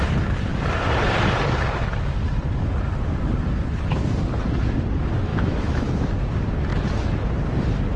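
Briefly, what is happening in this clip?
Wind rumbling on the camera microphone while skiing downhill.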